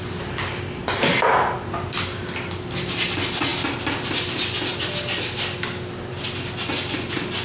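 A brush dragged through long curly wig hair, then a trigger spray bottle spritzing water onto the hair in many quick squirts from about one and a half seconds in.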